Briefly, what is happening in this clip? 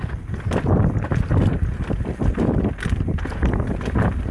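Electric mountain bike running down a rough dirt trail: tyres rumbling over the ground, with a constant clatter of knocks from rocks, roots, suspension and chain, and wind buffeting the microphone.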